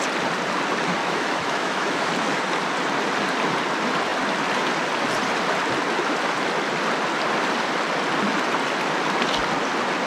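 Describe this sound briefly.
Mountain trout stream running over a rocky riffle: a steady rushing and burbling of water. A few short high-pitched sounds rise above it now and then.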